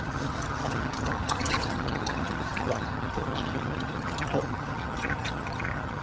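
Hooked crucian carp splashing and thrashing at the water's surface as it is played on the rod. Scattered small splashes and ticks sound over a steady background hiss.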